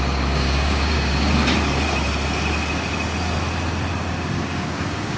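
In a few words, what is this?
truck engine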